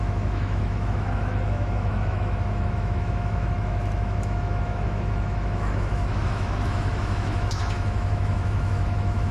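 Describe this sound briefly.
Steady machinery hum in a ship's machinery space.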